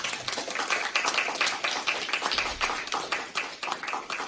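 A small audience applauding: a dense run of individual hand claps.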